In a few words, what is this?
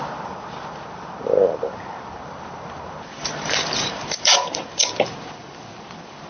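handling noise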